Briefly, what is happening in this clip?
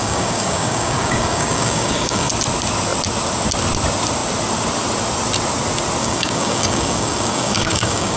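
Flathead screwdriver turning a longer-threaded replacement screw into a Mossberg 500 shotgun's steel receiver.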